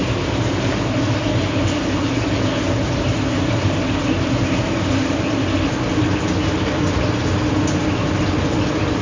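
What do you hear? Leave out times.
Steady restaurant-kitchen background noise.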